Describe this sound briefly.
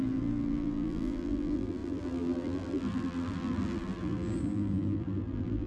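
KTM supermoto motorcycle engine running under way at low speed.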